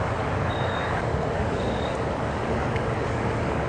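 Steady low background rumble with two faint, short high beeps about a second apart.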